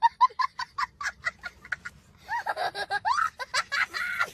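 A man laughing: a rapid run of short, high-pitched laughs for about two seconds, then longer laughs that rise and fall in pitch.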